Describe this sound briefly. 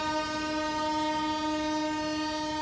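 Passenger train pulling out past the platform with a steady rolling rumble.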